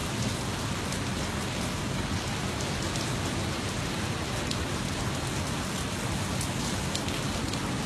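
Steady rain falling, a constant hiss with scattered sharp drop ticks.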